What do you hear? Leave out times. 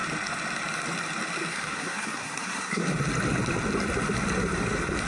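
Underwater ambience picked up by a diving camera.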